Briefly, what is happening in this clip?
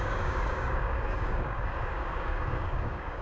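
Wind rushing over the microphone and tyre noise from a Bluetran Lightning electric scooter riding at speed.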